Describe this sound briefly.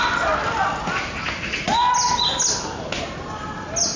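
Woodland birds calling: a high call that steps down in pitch, repeated in three quick groups.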